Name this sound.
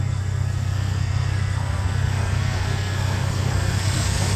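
ambient rumble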